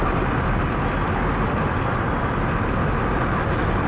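Steady engine and road noise of a moving car, heard from inside the cabin.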